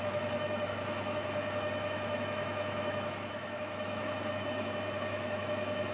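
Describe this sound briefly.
Metal lathe running while machining 303 stainless steel bar, a steady mechanical hum with gear whine.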